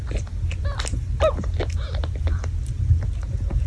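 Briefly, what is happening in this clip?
Mother cat licking her newborn kittens: faint, irregular wet licking and small mouth clicks over a low steady hum.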